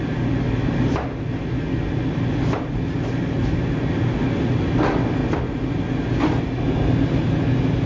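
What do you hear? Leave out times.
Chef's knife cutting peeled potatoes on a plastic cutting board, each cut ending in a knock of the blade on the board.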